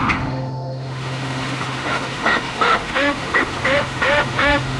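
An animal giving a run of about ten short calls in quick succession, roughly three a second, each one arching up and falling in pitch.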